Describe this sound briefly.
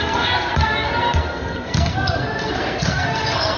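Indoor volleyball play in a large gym: the ball is struck and slapped, sneakers squeak on the hardwood floor, and players call out.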